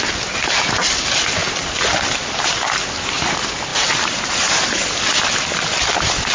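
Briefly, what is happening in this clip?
Footsteps of several people walking on a dirt path strewn with dry leaves: irregular crunches and scuffs.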